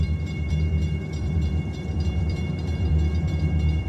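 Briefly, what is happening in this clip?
Steady low rumble of a vehicle driving along a road.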